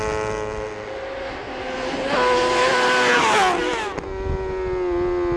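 Honda superstock racing motorcycle's engine at speed, picked up by its onboard camera. It holds steady revs, rises slightly, then drops in pitch about three and a half seconds in as the bike eases off. A rush of wind noise comes just before the drop.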